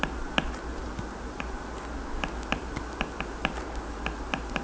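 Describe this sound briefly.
Stylus tip clicking and tapping on a tablet screen during handwriting.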